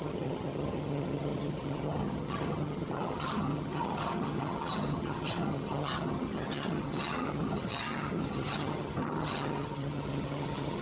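Hand plane shaving the wooden gunwale of a strip-built canoe, in a run of quick scraping strokes about two a second that starts about two seconds in.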